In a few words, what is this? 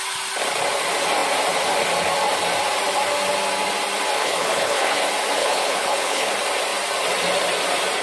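chainsaw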